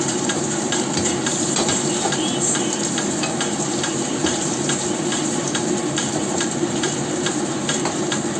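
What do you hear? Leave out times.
Turon (glutinous-rice rolls in spring-roll wrappers) frying in shallow oil in a wok: steady sizzling with many small pops, while a metal slotted spoon stirs and turns the rolls against the pan.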